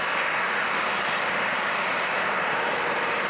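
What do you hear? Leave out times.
Boeing 737-700's twin CFM56-7B turbofan engines running as the jet taxis past.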